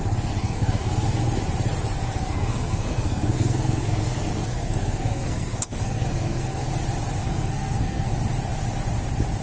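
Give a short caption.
A small engine running steadily in the background, an even low hum that does not change.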